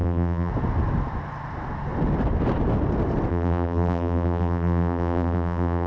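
Wind buffeting the camera microphone: a loud, continuous low rumble.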